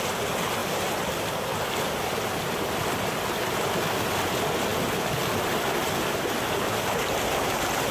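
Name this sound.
water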